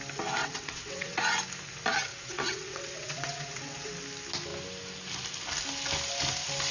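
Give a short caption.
Minced meat, bacon and chopped onion sizzling in a stainless-steel frying pan as they are stirred with a wooden spoon.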